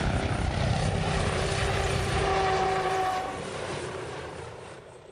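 RAH-66 Comanche stealth helicopter flying by, its rotor chopping with a steady whine over it, fading out over the last two seconds.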